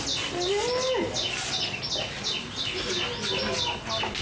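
Birds chirping: a steady run of short, high chirps, about three a second, with a lower call rising and falling about a second in.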